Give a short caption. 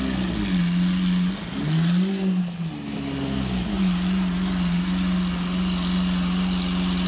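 Lamborghini Aventador LP700-4's V12 idling steadily through an Armytrix header-back valvetronic exhaust, with a series of short throttle blips that rise and fall in pitch.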